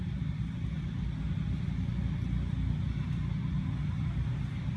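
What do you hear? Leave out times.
Steady low rumble of an idling motor, even in level, with a faint steady high-pitched drone above it.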